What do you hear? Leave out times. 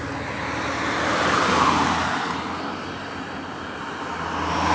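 A run of Holden Commodores driving past one after another, engine and tyre noise swelling and fading with each car, about four in all.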